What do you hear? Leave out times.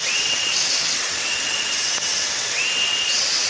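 Tropical forest insect chorus.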